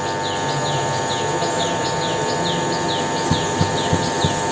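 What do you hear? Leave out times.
Rasam boiling vigorously in a steel pot on a gas stove.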